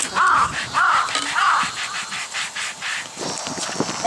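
A crow cawing, four caws about half a second apart in the first two seconds.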